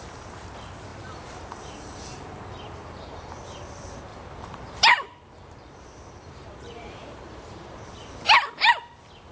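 Boston Terrier puppy, about three and a half months old, barking: one sharp bark about halfway through, then two quick barks and a burst of three near the end.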